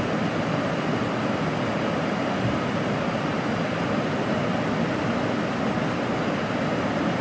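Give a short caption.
Steady rushing background noise on an Airbus A310 flight deck, even and unchanging in level.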